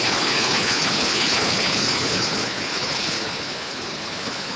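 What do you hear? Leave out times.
Heavy ocean surf breaking and washing over a rocky shore, a continuous rushing roar of whitewater.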